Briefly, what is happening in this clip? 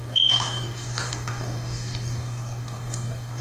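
Eating at the table with crab legs: faint scattered clicks of shells being handled.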